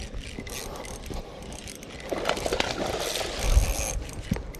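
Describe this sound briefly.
A small Shimano spinning reel being cranked in spells, its gears whirring and ticking, mixed with scraping and rustling handling noise on the microphone.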